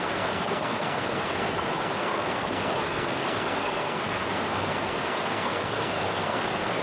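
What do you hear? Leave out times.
Steady rushing water, an even unbroken hiss with no pauses or changes.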